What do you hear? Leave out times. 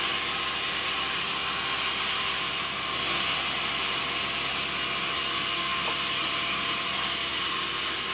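Sawmill band saw running steadily and cutting through rubberwood, a continuous noise with a few held tones underneath and no break.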